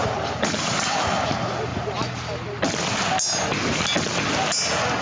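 Rifle shots in a 2-gun match stage: three single shots roughly two seconds apart, with people talking quietly in between.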